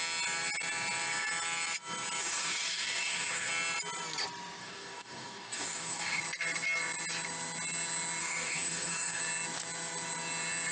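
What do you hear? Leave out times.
Wood lathe running with a steady whine while a bowl gouge cuts the spinning maple burl and resin blank, a rushing hiss of shavings coming off the tool.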